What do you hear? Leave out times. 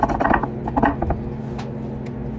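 Light scratching, rubbing and small clicks of handwork on a fiddle's wooden body, over a steady low hum. The clicks come scattered.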